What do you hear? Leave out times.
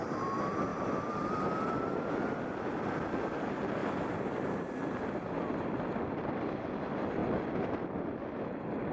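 Wind buffeting the microphone of a helmet-mounted camera while riding an electric bike.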